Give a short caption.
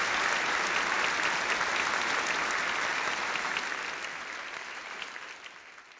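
Crowd applause.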